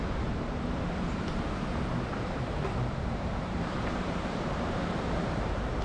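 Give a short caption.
Steady road traffic noise with a passing motor vehicle's engine.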